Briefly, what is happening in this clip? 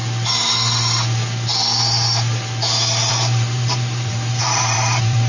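CNC lathe turning a metal bar on a G71 roughing cycle.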